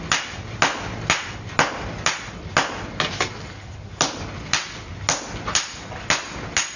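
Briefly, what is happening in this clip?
Hand hammer striking red-hot leaf-spring steel on a cylindrical steel anvil, forging a machete blade.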